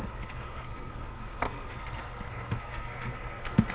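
Small parts and packaging of a flashlight kit being handled: scattered light clicks and knocks, the clearest a little over one and a half seconds in and twice near the end, over a steady low hum.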